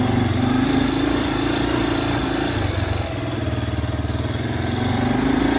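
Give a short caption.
Yamaha Big Bear 350 ATV's single-cylinder four-stroke engine running under way.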